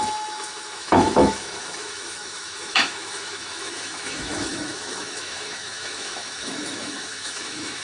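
Crockery clattering: a bowl is set down hard, and a short ringing tone follows. Two quick knocks come about a second and a half later, then a sharp click. After that only a faint steady hiss is left.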